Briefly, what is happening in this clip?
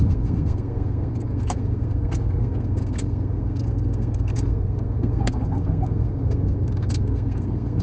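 Scattered small plastic clicks and snaps as 3D-printed backing pieces are pressed onto the inside of a plastic cable drag chain's links, over a steady low hum.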